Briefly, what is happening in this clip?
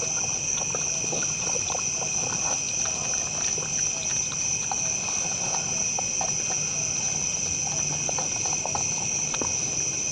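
Steady chorus of night insects such as crickets, with scattered close crunching and clicking from whitetail bucks eating from feed pans.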